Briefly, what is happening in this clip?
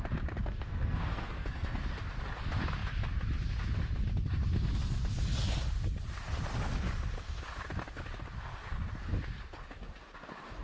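Skis scraping and hissing over soft spring snow while being towed uphill on a T-bar, with a crackly texture throughout.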